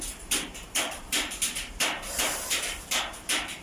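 A series of irregular sharp taps and clicks, several a second, over a steady low rumble.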